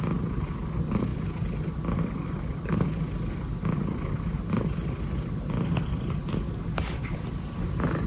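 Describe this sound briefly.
Long-haired tabby cat purring steadily and quietly.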